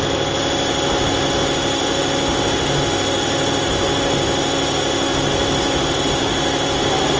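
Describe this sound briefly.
Mazak CNC lathe running its part program.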